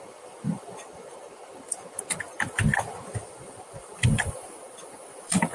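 Computer keyboard keys clicking in short, irregular clusters with quiet gaps between, starting a little over one and a half seconds in.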